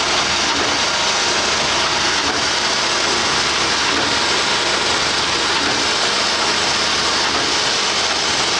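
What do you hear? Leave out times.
DVBS-05.1 twin-shaft concrete mixer, 14 kW electric drive, running with its paddle shafts turning through the mix in the trough. A steady, loud mechanical noise.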